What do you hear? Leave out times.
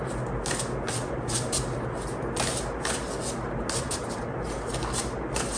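A deck of tarot cards shuffled by hand: a long, irregular run of soft card flicks and riffles.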